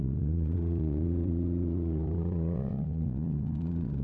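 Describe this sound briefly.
ATV engines running under load, the engine pitch rising and falling again and again as the quads accelerate and ease off.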